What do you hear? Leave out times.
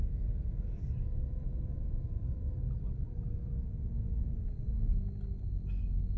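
Car engine and road rumble heard from inside the cabin while driving: a steady low rumble with an engine hum that drifts slightly in pitch.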